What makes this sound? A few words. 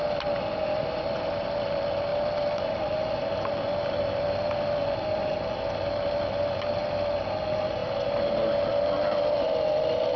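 electric motor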